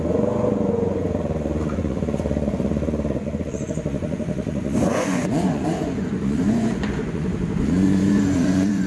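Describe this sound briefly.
Several large motorcycles idling and revving as they pull away one after another, the engine pitch rising and falling with each twist of the throttle.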